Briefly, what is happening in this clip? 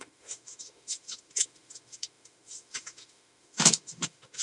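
Trading cards in hard plastic top-loaders and sleeves being handled and sorted: irregular clicks and taps as the plastic holders knock together, with soft sliding and rustling in between. A faint steady low hum runs underneath.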